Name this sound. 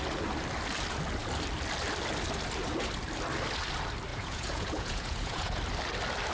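waves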